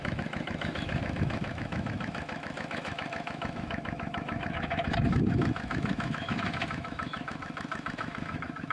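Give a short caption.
Kubota RT140 single-cylinder diesel engine on a two-wheel walking tractor, running steadily under load as it pulls a plow through a rice paddy, with a rapid, even chugging.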